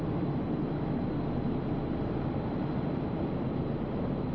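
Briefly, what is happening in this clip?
Breakfast-cereal flake processing line running: a loud, steady mechanical din of the machinery, with a faint, steady high whine over it.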